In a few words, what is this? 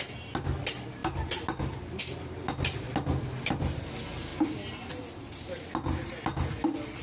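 knife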